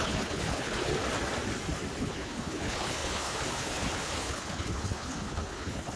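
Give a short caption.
Sea waves washing and surging over shoreline rocks, with wind buffeting the microphone.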